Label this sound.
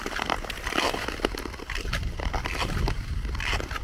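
ice skates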